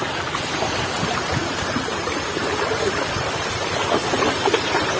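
Shallow muddy stream running steadily, a soft even rush of water.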